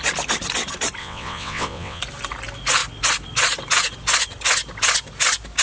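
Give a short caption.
Raw pork being rubbed and scraped by hand while it is washed in a bowl of water.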